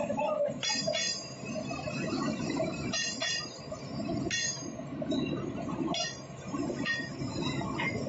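A large metal-turning lathe running with a steady low rumble, over which come about eight sharp, irregularly spaced metallic clinks, some in quick pairs, each ringing briefly.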